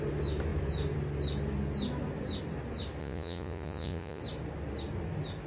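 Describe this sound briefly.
A chick peeping.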